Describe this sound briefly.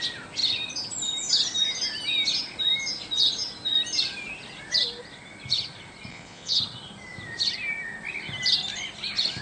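Small garden songbirds calling faintly.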